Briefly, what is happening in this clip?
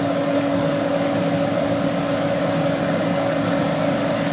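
John Deere 9600 Maximizer combine's 7.6-litre, 466-cubic-inch diesel engine and threshing machinery running steadily under load while harvesting wheat, with a steady hum over the engine noise.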